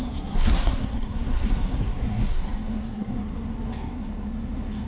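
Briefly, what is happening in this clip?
Inside a New Flyer XDE40 hybrid bus under way.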